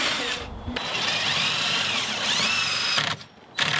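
Cordless drill driving screws through a metal bracket into a wooden frame. It runs in spurts and stops briefly twice, and the motor pitch rises and falls as the screws bite.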